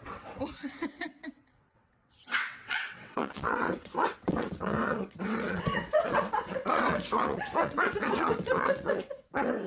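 Dog barking and yipping over and over, with some whimpering.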